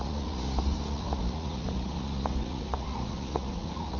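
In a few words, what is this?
footsteps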